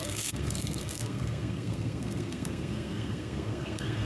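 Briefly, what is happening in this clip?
Light handling noises: parchment paper rustling under the hands and a piping bag being squeezed as buttercream is piped onto a macaron shell, with a few small ticks and taps. A steady low hum lies underneath.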